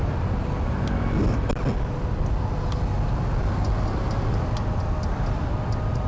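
Motorcycle riding in city traffic: a steady low engine rumble with wind on the microphone, with a brief rise and fall in pitch about one and a half seconds in and faint scattered clicks.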